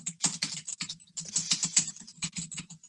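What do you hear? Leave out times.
Typing on a computer keyboard, picked up by a video call's microphone: quick, uneven runs of key clicks broken by brief pauses.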